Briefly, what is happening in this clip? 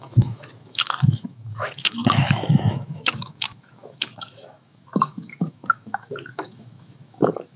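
Close-miked chewing and mouth sounds of a person eating: irregular wet smacks, bites and crunches coming in quick clusters with short pauses.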